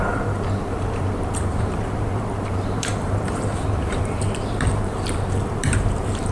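Close-up mukbang eating sounds: a person slurping and chewing a mouthful of instant soto noodles with raw bean sprouts, with a few sharp clicks from about the middle on, over a low steady hum.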